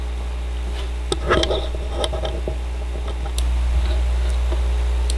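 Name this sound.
keyboard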